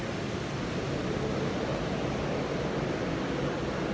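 Steady rushing noise with no distinct events, slightly louder from about half a second in.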